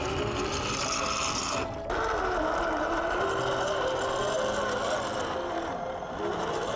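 Electric drivetrain of an RC4WD Trail Finder 2 scale crawler: motor and gears whining, the pitch rising and falling with the throttle as it crawls over rock. The sound breaks off briefly about one and a half seconds in.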